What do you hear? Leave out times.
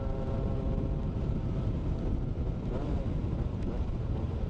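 Yamaha F1ZR's 110 cc two-stroke single-cylinder engine running at steady high revs while cruising at speed, with heavy wind rush on the microphone.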